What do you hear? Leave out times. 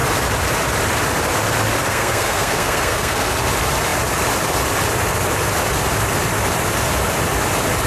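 Fountain jets and arcing sprays splashing down into the basin: a steady, unbroken splashing of falling water.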